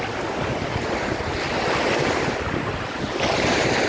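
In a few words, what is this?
ocean waves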